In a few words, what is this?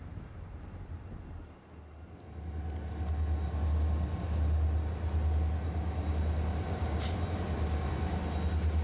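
locomotive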